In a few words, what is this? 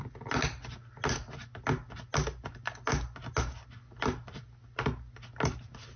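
cardboard box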